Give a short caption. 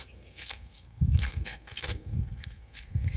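Hand-peeling garlic cloves.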